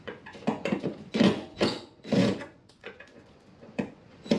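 Cordless drill-driver backing out two self-tapping screws from the car body's sheet metal, run in a series of short, irregular trigger bursts.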